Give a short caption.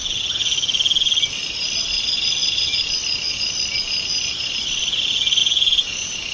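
Chorus of insects trilling.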